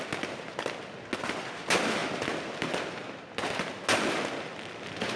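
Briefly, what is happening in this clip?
Fireworks and firecrackers going off together.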